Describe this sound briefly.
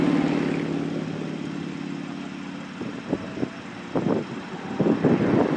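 A road vehicle passing.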